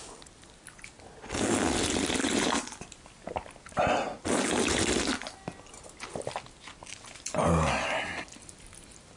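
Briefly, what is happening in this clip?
Slurping of watermelon-noodle broth drunk straight from a hollowed-out watermelon half.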